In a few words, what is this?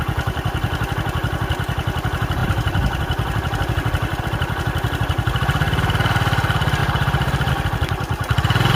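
vehicle engine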